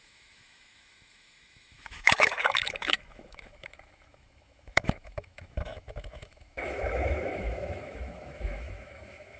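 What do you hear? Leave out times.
Swimming pool heard underwater through a GoPro's waterproof housing.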